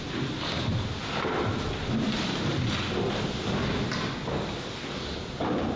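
Low, rumbling room noise with a few soft knocks and rustles as a book is handled at a lectern microphone.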